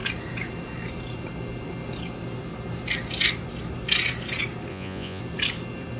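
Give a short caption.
A cat chewing a fresh blade of grass held out by hand.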